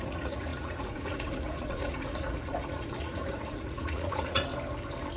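Kitchen tap running steadily into a stainless steel sink while dishes are washed by hand, with a few faint knocks of a plastic bowl and plate, one a little louder about four and a half seconds in.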